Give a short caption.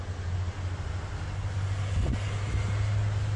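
Steady low hum inside a Kia Carnival minivan's cabin.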